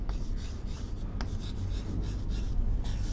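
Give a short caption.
Chalk writing on a blackboard: a run of short, irregular taps and scratches as letters are written out stroke by stroke.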